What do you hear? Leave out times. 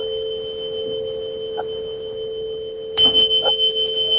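A high-pitched tuning fork struck and left ringing, one pure tone that pulses as it slowly fades.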